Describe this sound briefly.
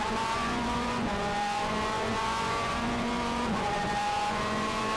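Ferrari F430 GT2 race car's V8 heard from inside the cockpit at racing speed. The revs climb in each gear and drop back at each shift.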